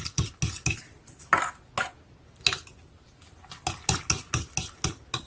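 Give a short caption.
A metal utensil stirring a runny egg mixture in a cut-glass bowl.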